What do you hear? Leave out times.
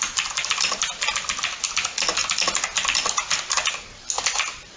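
Steady touch typing on a Razer BlackWidow V3 mechanical keyboard with clicky Razer Green switches: a fast, dense run of key clicks with a few short pauses.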